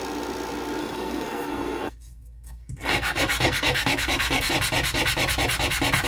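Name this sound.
disc sander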